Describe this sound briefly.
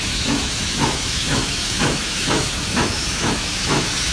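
A steam locomotive hissing steadily as its train moves slowly.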